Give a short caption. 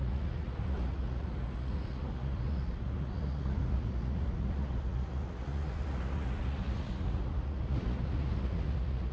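Steady low rumble of a car driving on the road, with wind buffeting the camera's microphone.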